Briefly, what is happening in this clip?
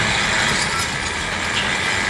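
Dynamometer truck's engine and hydraulic pump running steadily under load as a draft-horse team pulls the truck, the pump holding the truck back to keep tension on the pull.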